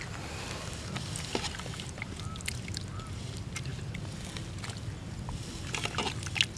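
Soft clicks and rustles of people eating and serving curry by hand off leaf plates, over a steady low rumble of wind on the microphone. A louder rustling burst comes near the end.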